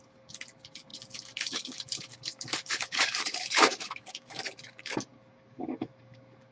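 A plastic trading-card pack wrapper being torn open and crumpled by hand: a rapid, crackling run of rips and crinkles lasting about four and a half seconds, followed by a few softer rustles.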